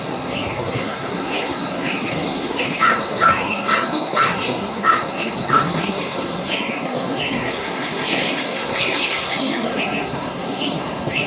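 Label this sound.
crow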